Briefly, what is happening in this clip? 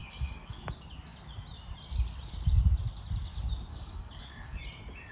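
Small birds chirping over a low wind rumble on the microphone.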